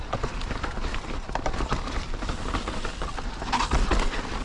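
Mountain bike clattering down a rough dirt trail: a rapid, irregular run of clicks and knocks from tyres and bike over rocks and roots, over a low wind rumble on the microphone.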